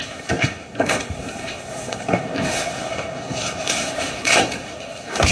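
A front door being opened and someone coming in: a series of sharp latch and handle clicks and knocks, then a louder knock about four and a half seconds in and a loud thump near the end.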